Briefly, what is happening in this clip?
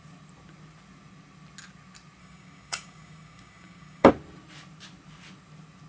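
Welded steel socket adapter handled on a workbench: a few light metal clicks as a hex-shank driver is fitted into it.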